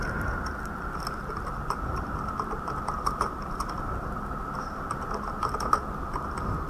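Typing on a computer keyboard: quick, irregular key clicks over a steady faint background tone.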